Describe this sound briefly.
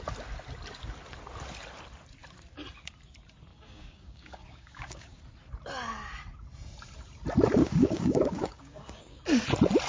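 Shallow river water sloshing and splashing close by as someone wades and works in it.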